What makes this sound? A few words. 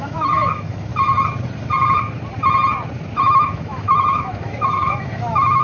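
reversing alarm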